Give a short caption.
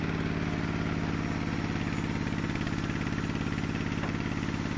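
Sawmill saw machine running steadily: its motor and belt-driven pulley make a constant low drone.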